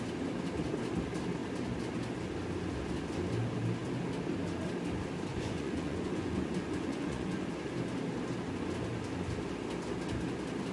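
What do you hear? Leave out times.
A steady, even background noise with a deep rushing character and no speech.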